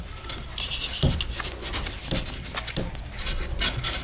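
Cavalier King Charles Spaniel puppies scuffling and scrabbling on a rug close to the microphone: scattered light taps and scratching.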